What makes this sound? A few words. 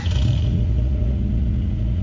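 car exhaust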